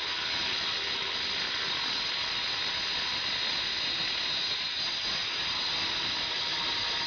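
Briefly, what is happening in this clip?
Handheld angle grinder cutting through a tile, a steady high-pitched whine over grinding noise.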